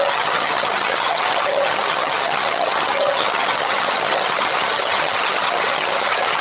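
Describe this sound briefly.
Small forest stream running steadily over rocks.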